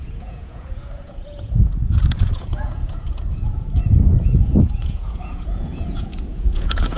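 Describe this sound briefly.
Wind buffeting the microphone as a low, steady rumble, broken by a few sharp knocks and rustles from handling and footsteps in the grass.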